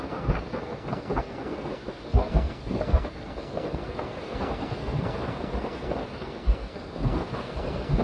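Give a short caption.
Wind buffeting the microphone of a phone filming from a moving vehicle: a rumbling noise with irregular low thumps, over tyre and road noise.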